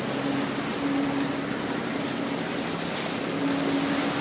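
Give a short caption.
A boat's engine running with a steady hum while water rushes past and wind blows on the microphone.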